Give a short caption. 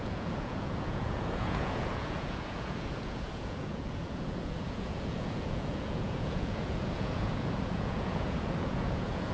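Ocean surf breaking and washing on the beach, with wind rumbling on the microphone; the level swells and eases as the waves come in.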